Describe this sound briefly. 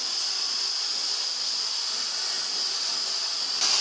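Handheld electric drill with a paddle mixer stirring a slurry in a plastic tub.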